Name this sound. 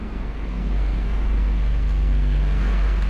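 rumble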